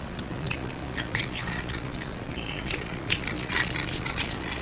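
A cat biting and chewing a blade of fresh grass, a run of short irregular crunches.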